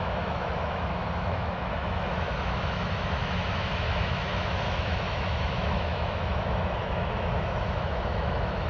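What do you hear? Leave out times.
Ryanair Boeing 737's twin jet engines running at taxi power: a steady jet roar with slow swells as the airliner taxis past.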